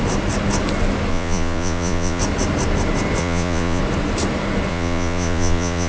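Steel nib of a dip pen scratching on paper in quick short strokes, several a second, as it inks hatch lines. A single sharp knock comes near the end.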